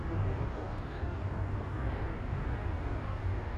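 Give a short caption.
Long double-stack container freight train rolling steadily across an elevated trestle bridge.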